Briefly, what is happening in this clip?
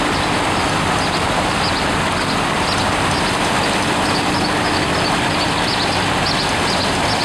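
Steady rushing of water from a small waterfall, with runs of rapid high-pitched ticking chirps coming and going on top.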